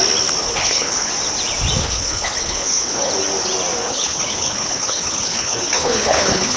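Steady high-pitched chorus of insects chirping outdoors, over a faint even background hiss.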